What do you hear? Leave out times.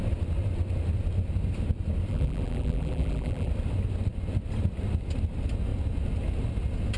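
Airliner flight-deck noise through touchdown and landing rollout.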